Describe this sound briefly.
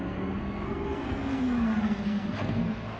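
Track-day cars' engines running hard around Spa's pit straight and Eau Rouge, several engines audible at once.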